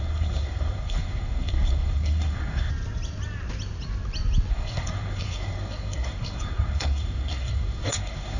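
Birds chirping and calling over a low rumble of wind on the microphone. Near the end comes one sharp crack of a golf club striking the ball.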